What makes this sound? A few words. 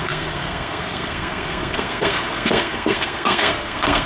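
coil winder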